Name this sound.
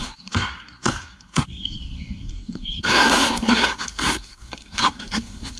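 axe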